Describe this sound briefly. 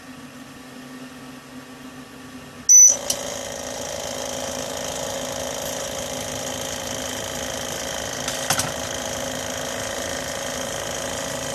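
A small electric motor running with a steady hum and hiss.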